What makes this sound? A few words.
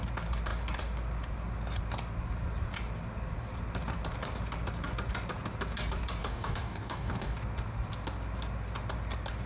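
clicking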